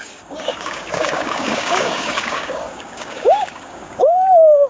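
Shallow river water splashing and sloshing as someone wades through it, followed near the end by two short pitched cries, the second longer, rising and then falling.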